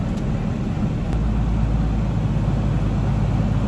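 Tractor engine running steadily, heard from inside the closed cab, its low note growing a little stronger about a second in, under the even rush of the cab's air-conditioning fan.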